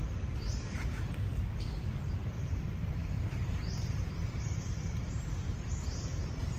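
Steady low rumble with short, high, rising bird chirps scattered through, several of them in the second half.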